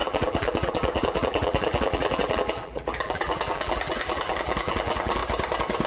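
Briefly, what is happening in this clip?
Cooked chicken breast pieces knocking and rattling inside a closed aluminium pressure cooker that is shaken vigorously by hand to shred the meat.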